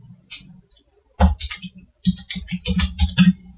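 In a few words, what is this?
keyboard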